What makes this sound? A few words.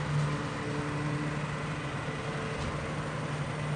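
truck engine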